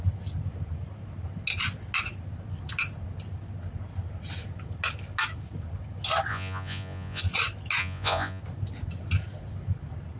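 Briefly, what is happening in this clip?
Metal chopsticks clicking and scraping against a ceramic bowl while picking up noodles.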